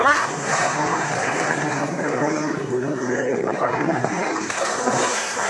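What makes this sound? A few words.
water splashing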